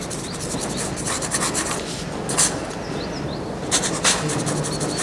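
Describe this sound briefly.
Pencil scratching across notepad paper as words are written out in short strokes, with a few sharper clicks among them.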